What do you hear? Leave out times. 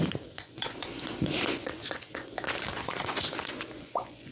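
Shoes being taken off and handled for inspection: irregular clicks, taps and crinkles.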